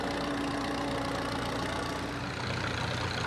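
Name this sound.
tractor engine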